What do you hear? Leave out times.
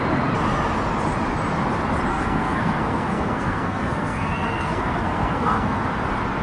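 Outdoor city street ambience.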